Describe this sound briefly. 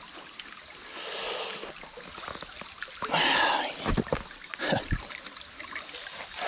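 Stream water running over rocks, with irregular knocks, scrapes and splashes of footsteps as someone crosses it on foot.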